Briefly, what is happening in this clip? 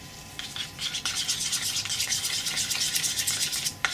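Small plastic spatula stirring and scraping in a small bowl, blending wetted pigment paste into moisturizer: a click and a knock.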